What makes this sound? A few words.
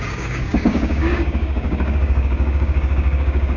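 motorcycle engine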